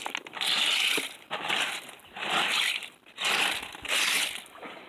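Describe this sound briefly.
Wet creek gravel shaken and swished on a wire-mesh sifter screen with water, being washed to search for fossil shark teeth.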